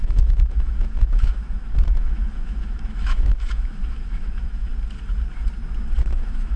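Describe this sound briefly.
Wind buffeting the camera microphone and the rumble of a bike rolling over a rough, rutted dirt track.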